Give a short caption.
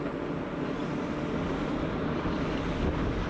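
Diesel engines of heavy earthmoving machinery running steadily.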